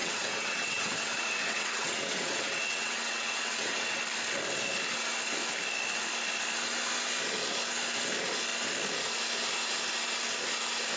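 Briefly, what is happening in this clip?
Electric hand mixer running steadily at speed, its beaters creaming softened butter and sugar in a mixing bowl.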